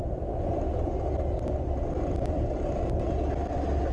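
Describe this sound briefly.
Loud, steady rumble of wind and road noise on the microphone of a GoPro mounted on a moving bicycle.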